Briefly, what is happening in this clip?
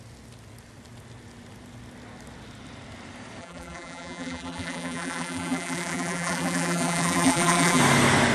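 Cars driving past on a snow-covered street, their tyres hissing on the snow: one swells to a pass and fades.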